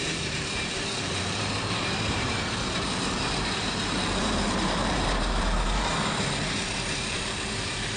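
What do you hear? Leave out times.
Tomy Trackmaster battery toy locomotive running along plastic track pulling a train of coaches: a steady whirr of its small electric motor and gearbox with a thin whine, and the wheels rattling on the track.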